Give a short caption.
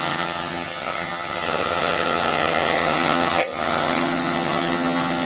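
Heavy road-train truck diesel engines running and driving by, the engine note shifting up and down in pitch.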